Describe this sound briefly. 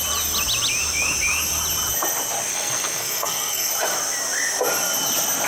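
Tropical forest ambience: birds calling with quick repeated chirps over a steady high insect drone.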